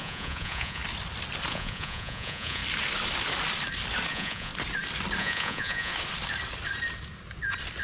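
Rustling and handling of ferns and leaf litter as a small mushroom is cut out of the ground with a knife, with soft clicks. From about halfway through, a bird gives a run of short, repeated notes, two or three a second.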